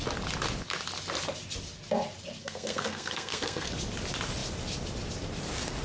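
Plastic spice packet crinkling as it is handled, with small ticks and clicks throughout and a single sharp knock about two seconds in.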